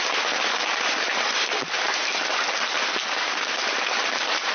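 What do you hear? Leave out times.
Heavy rain pattering steadily in a dense, even crackle.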